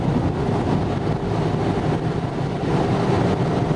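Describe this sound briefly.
Steady road and engine drone heard inside a moving car's cabin.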